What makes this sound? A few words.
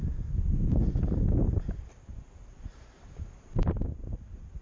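wind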